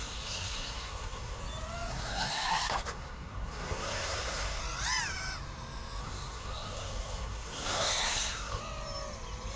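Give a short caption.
A 5-inch FPV freestyle quadcopter's motors whining in flight, the pitch sweeping up and down irregularly as the throttle is worked through passes and manoeuvres.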